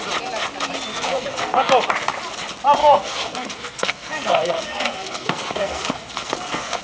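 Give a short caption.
Basketball players shouting and calling to one another during play on an outdoor court, with scattered knocks of the ball bouncing and shoes striking the pavement.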